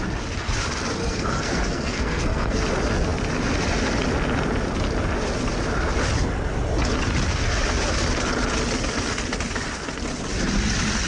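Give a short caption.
Mountain bike descending fast on a wet, leaf-covered dirt trail: steady rushing noise from the tyres on wet leaves and soil and from wind on the camera microphone, with the bike rattling and knocking sharply over bumps.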